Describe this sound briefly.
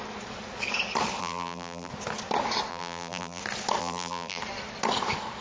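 Tennis ball being hit back and forth with rackets in a long baseline rally on a hard court.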